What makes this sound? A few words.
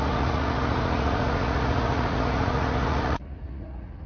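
fan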